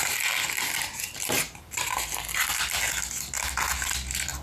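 Aluminium foil being crumpled and shaped by hand: irregular crinkling and rustling, with a short break about two seconds in.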